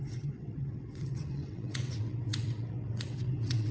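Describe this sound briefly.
Kitchen knife slicing fresh ginger into thin strips on a hard stone countertop.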